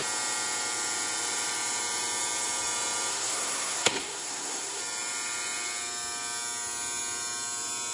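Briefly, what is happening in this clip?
Electric motors of a three-blade CNC ceramic tile cutting machine running with a steady hum and whine as a wet slab feeds under the cutting heads.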